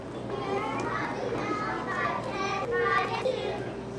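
Many young children's voices at once, chattering and calling over one another.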